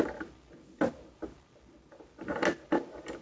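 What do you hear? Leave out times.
Clicks and clacks of a replica pistol and its magazine being handled and knocked against a wooden tabletop. They come as irregular single knocks and short quick bunches.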